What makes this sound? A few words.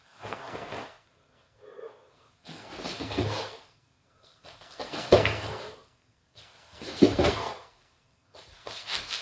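karate gi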